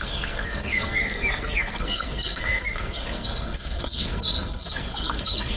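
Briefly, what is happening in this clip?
A small woodland stream trickling steadily while several birds sing.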